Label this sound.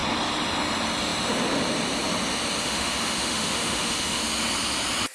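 machinery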